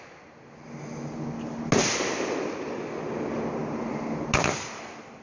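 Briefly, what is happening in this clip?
World Class Rattler 500-gram firework cake firing shots into the air: seven sharp bangs at uneven spacing.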